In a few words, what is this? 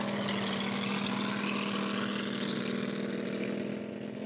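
race car engine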